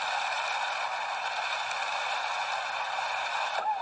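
A steady hiss of noise with no low end. It starts abruptly and cuts off shortly before the end.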